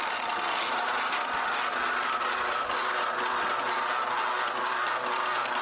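Noodle-rolling machine running steadily, its gears and steel rollers turning with a constant mechanical whir and rattle as they press yellow noodle dough into a sheet.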